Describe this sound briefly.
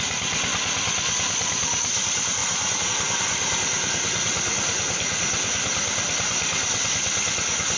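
Vertical band sawmill (aara machine) running steadily while ripping a log lengthwise along its table. It gives a constant, engine-like mechanical drone with a steady high whine over it.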